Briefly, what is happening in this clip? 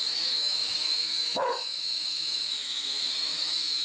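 Syma X5C quadcopter hovering, its four small coreless motors and propellers making a steady high whine that wavers slightly in pitch. A dog barks a handful of times in short single barks.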